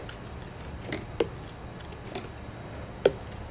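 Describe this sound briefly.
Yellow trigger spray bottle squirting soapy water, about six short spritzes at irregular intervals, for a soap-bubble leak check on a nitrogen-pressurised refrigeration compressor.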